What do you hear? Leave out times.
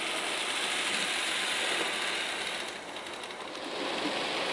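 Bachmann 009 narrow gauge Mainline Hunslet model locomotive running on the layout, hauling small skip wagons loaded with real slate: a steady rattle of tiny wheels on the track and the wagons. It grows louder and fades away several times and breaks off abruptly a few times.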